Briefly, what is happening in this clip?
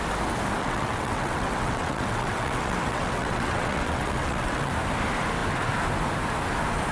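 Steady city street traffic noise from passing vehicles.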